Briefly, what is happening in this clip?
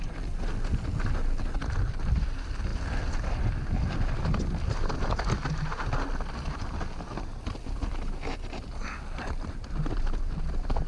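Mountain bike descending a rocky singletrack: tyres, suspension and frame clatter over stones in a dense, irregular rattle, over a steady rush of wind on the camera microphone.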